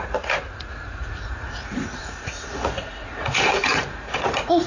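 Plastic clicks and rattles of a Hot Wheels toy track set and a die-cast car being handled: one click about half a second in, then a quick run of clicks and clatter in the last second and a half.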